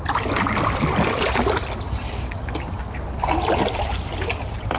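Water trickling and lapping around a small boat in a shallow creek, with scattered light knocks and rustles from the boat and paddle, and a sharp knock near the end.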